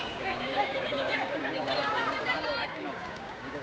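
Several voices shouting and chattering at once: players and onlookers calling out during a football match.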